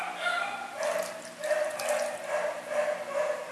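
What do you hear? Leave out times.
A puppy whimpering and yipping in a run of short, high cries while it is rubbed dry with a towel.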